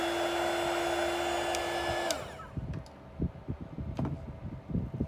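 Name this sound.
electric blower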